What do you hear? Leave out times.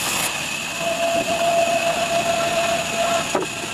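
Large vertical band saw running with a steady high whine while its blade cuts lengthwise through a log being pushed along the table.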